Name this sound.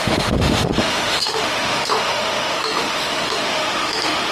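computer fan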